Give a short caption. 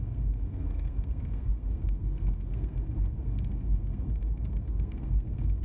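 Inside a moving car: a steady, deep rumble of engine and tyres on the road.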